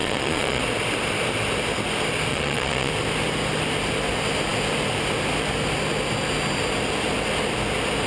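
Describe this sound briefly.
Steady cockpit noise of a Folland Gnat jet in flight: its Bristol Siddeley Orpheus turbojet running and air rushing past the canopy, an even noise that holds the same level throughout.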